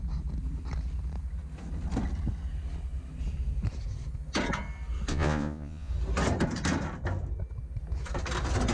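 Long-handled tools (shovel, rake, trowel) knocking and clattering as they are gathered and laid into a pickup truck bed, over a steady low rumble. The clatter is sparse at first and comes thick and fast in the second half.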